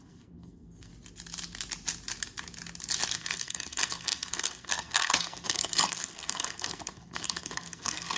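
Foil trading-card pack being torn open and its wrapper crinkled as it is peeled back, a dense crackling that starts about a second in.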